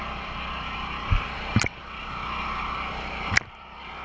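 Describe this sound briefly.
Underwater sound through a GoPro's waterproof housing.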